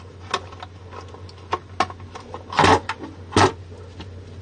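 Scattered light clicks and taps from hands handling the e-bike battery pack's wires, connectors and plastic casing, with two louder knocks about three seconds in, over a steady low hum.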